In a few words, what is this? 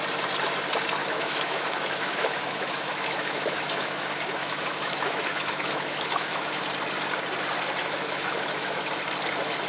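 water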